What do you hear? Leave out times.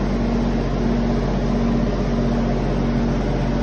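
A steady mechanical drone like an engine idling, with an even pulsing throb in it.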